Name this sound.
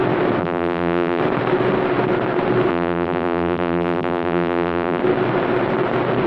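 crackling noise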